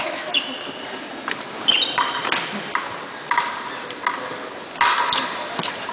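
Scattered short squeaks and light knocks on a hardwood gym floor, from sneakers and a rag mop being pushed across it.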